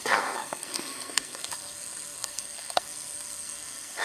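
Water splashing, two brief splashes a quarter second in and near the end, from a golden retriever moving in lake water.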